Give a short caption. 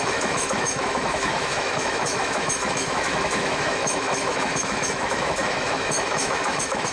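Indian Railways passenger coaches passing close by at speed: a steady rumble and clatter of wheels on the rails.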